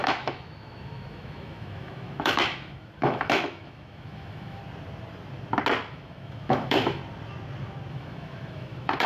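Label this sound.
plastic bottle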